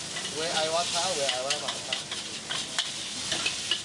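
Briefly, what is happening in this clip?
Char kway teow frying in a hot wok: steady sizzling, with a metal spatula scraping and clanking against the wok many times.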